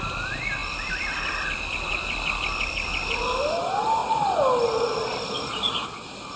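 Night-time bush ambience: crickets and other insects trilling steadily, with a few short warbling chirps early on and one drawn-out call that rises and then falls in pitch about halfway through.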